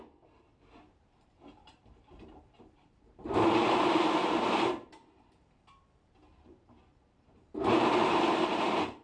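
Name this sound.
drill press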